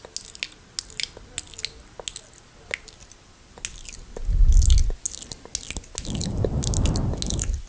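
Close-miked ASMR mouth sounds: a string of wet lip smacks and mouth clicks. Two louder low bursts stand out, a short one about halfway through and a longer, noisier one about two seconds later.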